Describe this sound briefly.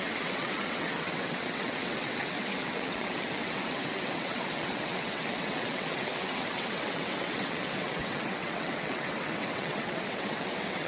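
Shallow, rocky mountain river rushing over and between boulders: a loud, steady water noise.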